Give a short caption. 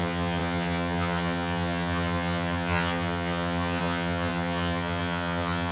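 Beaten egg sizzling on a flat-top street-food griddle over a steady low hum.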